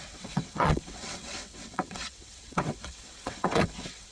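Plastic trim clips of an Audi A2 tailgate panel snapping into their holes as the panel is pressed on. Two loud pops about three seconds apart, with fainter clicks between them.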